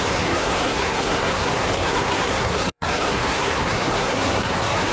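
Steady, even rushing noise with no voice, broken by a split-second dropout about three seconds in.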